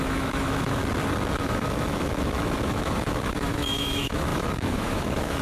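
Motorcycle riding at speed: heavy wind buffeting on the microphone over a steady engine drone. A brief high-pitched tone sounds about three and a half seconds in.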